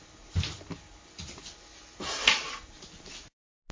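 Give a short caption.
Kittens scrambling and playing on a fabric blanket: scattered rustles and soft knocks.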